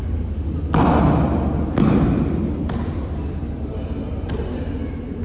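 Two loud, sharp smacks from a pencak silat performer's strikes during a solo form, about a second apart, each ringing on in the large hall's echo, followed by two faint clicks.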